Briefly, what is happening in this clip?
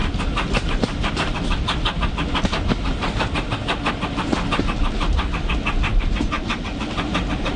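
Steam locomotive hauling a train, its exhaust beats coming in a fast, even rhythm over the steady rumble and clatter of the carriage wheels on the rails, heard from an open carriage window.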